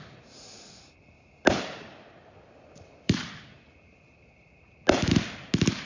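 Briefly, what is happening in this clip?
Consumer aerial fireworks bursting overhead as sharp bangs.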